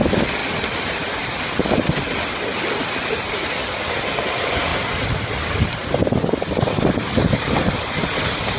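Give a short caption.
Steady rushing of a dog sled moving over a snowy trail, runners on snow with wind on the microphone.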